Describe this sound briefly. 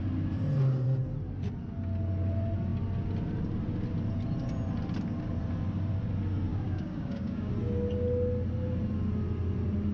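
Caterpillar 994 wheel loader's V16 diesel engine heard from inside the cab, running under load and revving up and down while the machine works, with a few short knocks.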